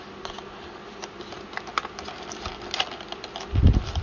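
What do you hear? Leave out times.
Cardboard retail box being worked open by hand, its tape being cut: scattered light clicks and scrapes.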